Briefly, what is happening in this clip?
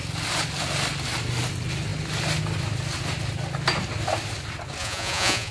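A clear plastic bag crinkling and rustling as it is pulled off a loudspeaker cabinet, with irregular crackles and small clicks from the handling. A steady low hum runs underneath.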